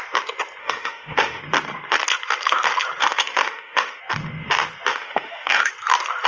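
Close-up crunching of reshaped ice coated in matcha powder as it is chewed: a quick, uneven series of sharp crunches, about three to four a second.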